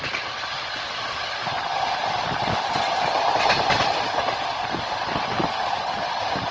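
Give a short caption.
Passenger train wheels clattering over rail joints at speed: a steady rushing running noise with many sharp, irregular clacks.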